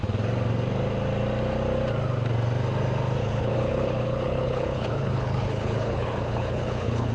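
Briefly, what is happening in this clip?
A 2021 Honda Rubicon 520 ATV's single-cylinder engine running steadily under way, its pitch drifting a little as road speed changes.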